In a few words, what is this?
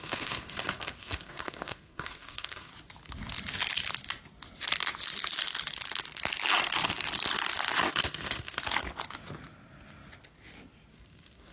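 foil wrapper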